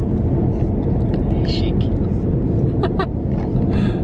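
Steady road and engine rumble inside the cabin of a moving car, with a brief voice sound about three seconds in.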